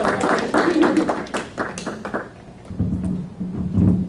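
A small group of people applauding with hand claps, which die away about two and a half seconds in.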